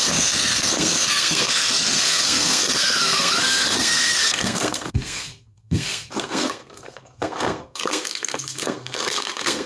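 An electric drill runs steadily for about five seconds and then stops. After that come short bursts of crinkling and clicking from a clear plastic blister tray being handled.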